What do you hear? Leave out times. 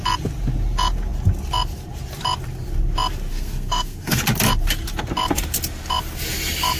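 Car interior while driving, with a steady low engine and road rumble.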